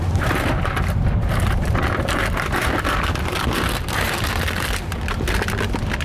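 Thin plastic mince trays and their film wrap crackling and crinkling as they are squeezed and peeled to empty the mince into a steel mixing bowl.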